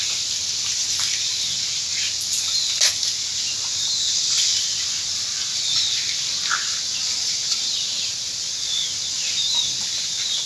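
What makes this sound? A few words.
ambience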